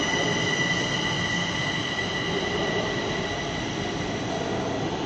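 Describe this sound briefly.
Kaohsiung MRT metro train pulling away from the platform: a rumble of wheels on the rails with a steady high whine on top, both slowly fading as the train recedes.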